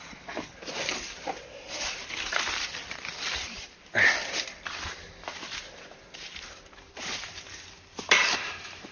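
Footsteps scuffing through leaf litter and undergrowth, with irregular rustling of clothing and plants against the phone's microphone and a couple of louder scrapes.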